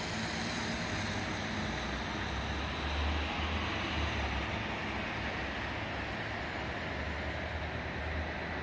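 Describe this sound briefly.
Boeing 757 freighter's jet engines at takeoff power during the takeoff roll.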